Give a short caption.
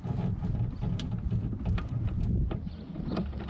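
Wind rumbling on the microphone, with scattered sharp clicks and knocks from an outboard motor being swung left and right on its manual steering, the steering rod sliding through the freshly greased tilt tube.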